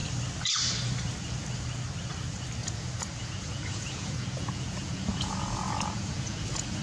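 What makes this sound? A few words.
animal call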